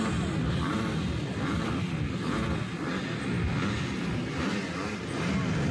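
A row of dirt-bike engines running together, many overlapping engine notes revving up and down at once.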